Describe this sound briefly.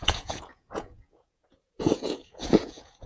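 Close-miked chewing and crunching of a mouthful of rice and fried pork, in irregular crisp bites that come in two bunches.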